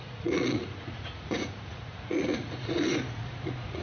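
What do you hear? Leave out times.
Pestle stirring and scraping through wet sambal in a stone mortar: irregular rasping scrapes and knocks of the pestle against the stone.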